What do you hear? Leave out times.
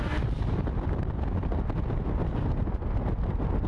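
Volvo 242's turbocharged five-cylinder T5 engine revving up and down hard, with the tyres squealing in long stretches as the car slides.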